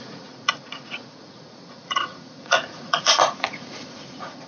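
Sharp clicks and taps of compact discs being handled and pressed onto the spindles of a hardcover box-set book, with a quick cluster of louder knocks about three seconds in.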